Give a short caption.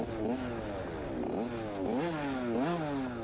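Dirt bike engine revved up and down over and over while riding slowly, each blip of the throttle a quick rise and fall in pitch.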